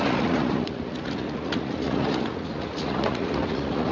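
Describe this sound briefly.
Old war-film soundtrack.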